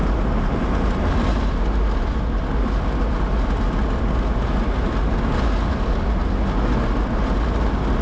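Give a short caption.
Steady road noise inside a moving car's cabin: tyres running on wet pavement over a deep, even rumble from the engine and road.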